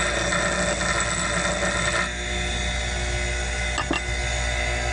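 Diamond grinding segment held against a spinning bench grinder's abrasive wheel, a harsh grinding hiss as its glazed face is worn down to open up the diamonds. The segment is lifted off about two seconds in, the grinding stops abruptly, and the grinder's motor runs on alone; about four seconds in there is a sharp double click as the segment is set down on the bench.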